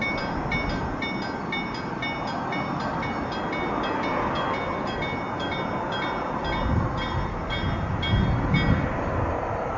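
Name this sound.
crossing bell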